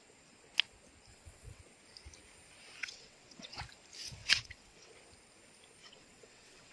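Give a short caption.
A few sharp wet pops and smacks from fish gulping at the surface of a muddy water hole, over near silence.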